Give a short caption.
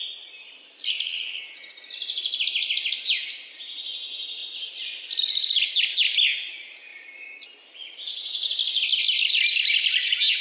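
Birds singing.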